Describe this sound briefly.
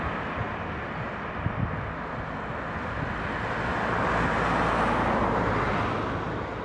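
Cars passing one after another on a road, each rushing swell of tyre and engine noise rising and fading away, about four passes.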